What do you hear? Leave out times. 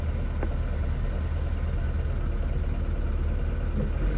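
VAZ-2121 Niva's four-cylinder petrol engine being cranked on the starter.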